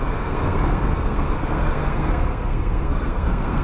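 Yamaha R15 V2 motorcycle cruising at a steady speed: its single-cylinder engine running evenly under the constant rush of riding, with no gear change or rev change.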